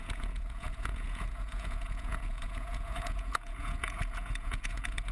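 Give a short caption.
Wind buffeting an action camera's microphone on a mountain bike riding fast down a gravel track, over the steady rush of knobby tyres on loose gravel and a constant patter of rattling clicks from the bike and the camera mount.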